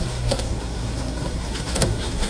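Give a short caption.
Raindrops ticking irregularly on a bedroom window pane, heard from inside the room, over a steady low rumble.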